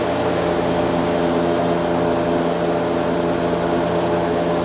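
Steady mechanical drone at one fixed low pitch, a machine running, that swells slightly in the first second and then holds even.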